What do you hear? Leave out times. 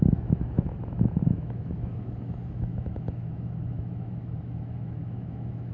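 Steady low hum of background room noise.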